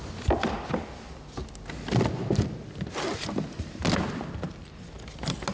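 Irregular knocks and thuds of packages of fireworks being handled and packed into a suitcase.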